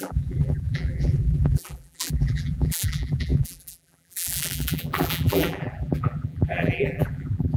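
Low rumbling noise on the camera microphone as it is carried around, with scattered clicks and crunches of footsteps on broken glass and debris. A few quiet voices are heard. The sound cuts out completely for a moment about three and a half seconds in.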